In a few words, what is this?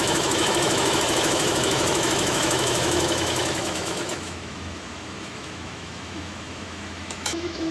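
sewing machine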